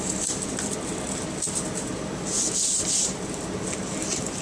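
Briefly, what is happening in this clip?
Hands rubbing a dry spice rub into raw pork spare ribs: faint, scattered rustles and small clicks.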